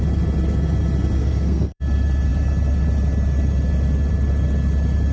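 Helicopter cabin noise in flight: a steady, loud, deep drone from the rotor and turbine, with a steady high whine over it. The sound cuts out for an instant about one and a half seconds in.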